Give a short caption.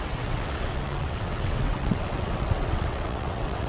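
Sea waves breaking and washing over a rocky shore, a steady rushing surf, with wind buffeting the microphone.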